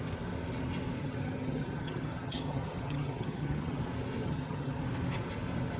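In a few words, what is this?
paintbrush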